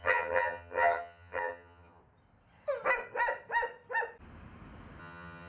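Caged shelter dog barking: a run of four sharp barks, a pause of over a second, then five more in quicker succession. About three-quarters of the way in the barking gives way to a steady, quieter background hum.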